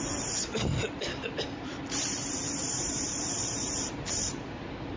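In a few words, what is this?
spray can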